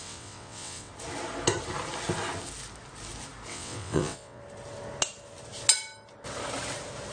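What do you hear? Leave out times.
Metal spoon stirring flour into dough in a glass mixing bowl, with scraping and clinks against the glass. After a brief break, only soft taps and rubbing are heard, over a steady hum.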